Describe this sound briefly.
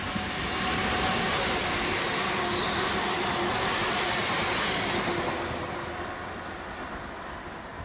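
ScotRail electric multiple unit passing through the station.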